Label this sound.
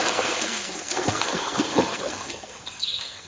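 water splashing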